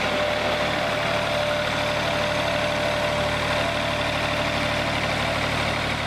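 Wood-Mizer LT40 Wide portable band sawmill running, its band blade sawing through a walnut log: steady engine noise with a dense cutting hiss and a thin, steady whine.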